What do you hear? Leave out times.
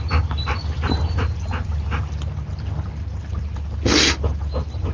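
A Labrador wading and splashing in a shallow brook over a steady trickle of running water. Three sharp, loud splashes or knocks are spread through.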